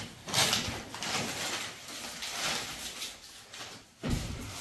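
Rustling and crinkling of a gift package being handled and opened by hand, in irregular bursts, with a louder rustle a little after four seconds in.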